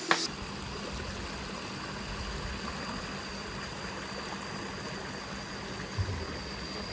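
Shallow rocky stream running over stones, a steady rush and trickle of water, with a couple of soft low thumps about six seconds in.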